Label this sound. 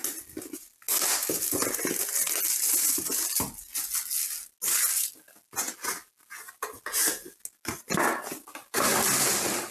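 plastic wrap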